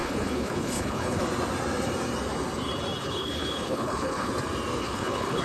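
Steady roar of a street-stall gas burner flaming under a steel frying pan, with the low hum of a busy street behind it.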